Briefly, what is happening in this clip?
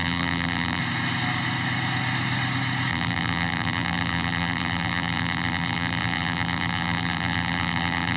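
Ram pickup's diesel engine idling steadily after a cold start, recorded close to the exhaust tip.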